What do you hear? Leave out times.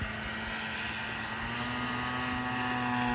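Radio-controlled scale model of a J2M Raiden fighter in flight.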